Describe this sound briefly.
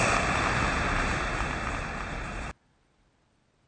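Tennis racket striking the ball.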